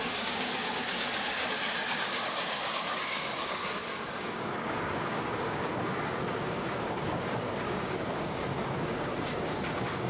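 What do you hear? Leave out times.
A steam locomotive running along the line, with steady running noise and rail clatter.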